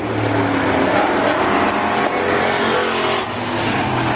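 Engines of several demo-class pickup trucks racing on an oval track, a loud, dense, steady engine noise, with one brief knock a little over two seconds in.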